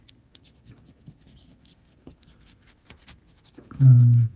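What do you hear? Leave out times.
A metal scratcher tool scraping the latex coating off a lottery scratch-off ticket, faint and in short irregular strokes.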